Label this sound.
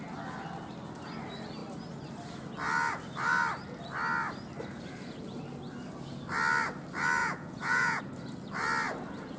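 crow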